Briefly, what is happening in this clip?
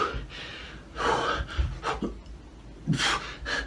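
A man breathing hard and gasping, about four heavy, noisy breaths, worn out from exertion deep into a long set of push-ups.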